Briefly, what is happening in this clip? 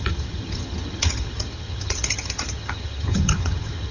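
Typing on a laptop keyboard: irregular key clicks.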